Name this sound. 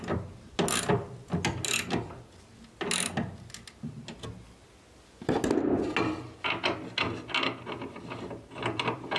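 ratchet wrench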